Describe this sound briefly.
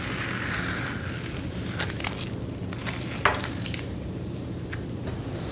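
Tape being peeled off the edges of watercolor paper: faint, intermittent ripping strokes with small clicks and rustles between them.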